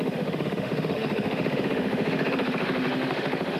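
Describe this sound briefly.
Trials motorcycle engine running at low revs, with a steady, rapid beat of firing pulses.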